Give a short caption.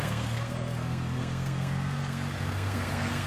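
Street traffic: a car engine running close by.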